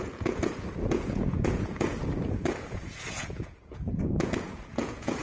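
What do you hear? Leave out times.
Aerial fireworks going off.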